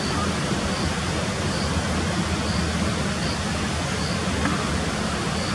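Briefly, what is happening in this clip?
Steady outdoor ambience of a city park: a low, even rumble like distant traffic.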